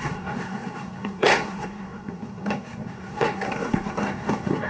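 Box cutter slitting the packing tape on a cardboard shipping box, with a sharp knock about one and a half seconds in, a smaller one near three and a half seconds, and the blade scraping along the tape near the end.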